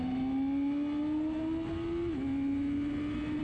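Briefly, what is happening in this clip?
Motorcycle engine pulling away from walking pace and accelerating hard up through the gears.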